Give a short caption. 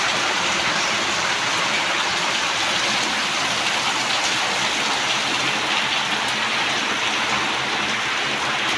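Steady rain falling, an even hiss throughout, with a few faint ticks of drops or handling.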